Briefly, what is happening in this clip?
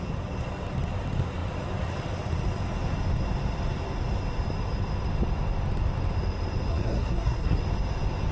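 Jeep driving uphill on a gravel road: a steady low rumble of the engine and tyres on gravel.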